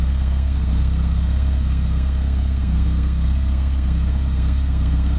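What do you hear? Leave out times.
Porsche 944 inline-four engine idling steadily with the hood up, running with its freshly reinstalled air-oil separator.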